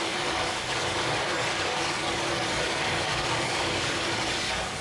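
Air carbon arc gouging torch cutting a cracked cylinder liner out of a steam locomotive's left cylinder: a loud, steady hiss of the arc and its air blast.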